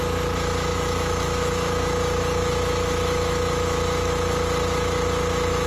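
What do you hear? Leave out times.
Campbell Hausfeld 20-gallon, 2 HP air compressor running steadily, its pump charging the tank back up after air was let out.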